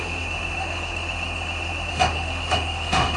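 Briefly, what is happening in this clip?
Travel warning alarm of an EvoQuip Colt 600 tracked screening plant sounding continuously, a high-pitched fast-pulsing tone, as the machine tracks down off a lowbed trailer.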